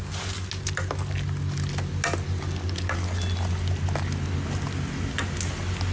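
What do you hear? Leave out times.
A metal ladle stirring chicken curry in an aluminium pot, with scattered sharp clicks and knocks against the pot, over a steady low motor-engine hum that slowly grows louder.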